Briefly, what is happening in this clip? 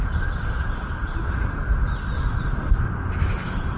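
Crows cawing a few times over a steady background hiss and low rumble.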